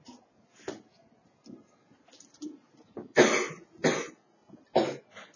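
A person coughing: a few short, harsh coughs about two and a half to four and a half seconds in, the first the loudest, with faint small clicks and rustles before them.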